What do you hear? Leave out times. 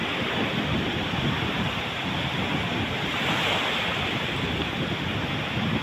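Small waves breaking and washing up a sandy shore, with strong wind buffeting the microphone.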